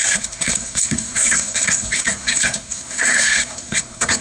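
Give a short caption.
Metal fork stirring sticky biscuit dough in a mixing bowl: irregular soft scrapes and light clicks of the fork against the bowl, coming in uneven flurries.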